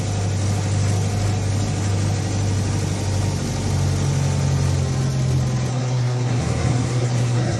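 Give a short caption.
Heavy farm-machine diesel engine running steadily with a deep, even drone; its pitch shifts slightly a few times.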